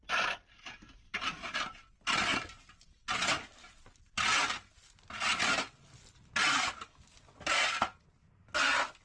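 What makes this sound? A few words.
shovel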